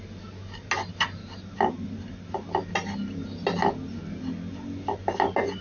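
Wooden spatula scraping and knocking against a non-stick frying pan as it stirs and turns thick semolina and banana halwa: a dozen or so irregular scrapes and taps.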